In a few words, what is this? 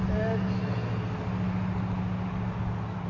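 engine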